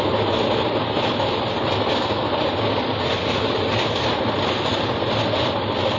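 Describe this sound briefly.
A passenger train running at speed, heard from an open coach door: a steady, loud rumble and clatter of wheels on rails.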